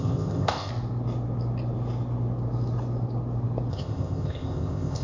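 Chewing a soft homemade cookie s'more with a graham-cracker base, with a few short crunchy clicks, over a steady low hum.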